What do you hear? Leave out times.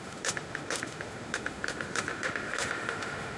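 Typewriter keys clacking in irregular runs of rapid strokes, with short pauses between runs.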